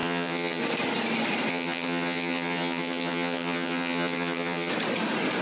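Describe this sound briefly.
Steady hum and rushing noise from a taco stand's kitchen at work, with scattered light clicks and clinks of metal utensils.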